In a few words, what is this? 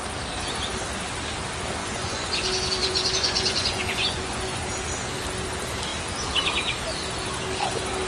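outdoor ambience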